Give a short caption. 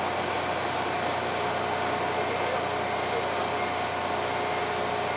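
Ship's engine machinery running steadily at idle: an even drone with a constant hum and a few steady tones, unchanging throughout.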